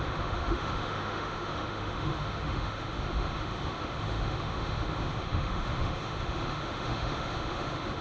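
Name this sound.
motorcycle wind noise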